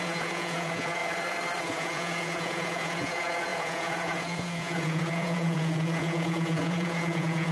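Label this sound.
orbital sander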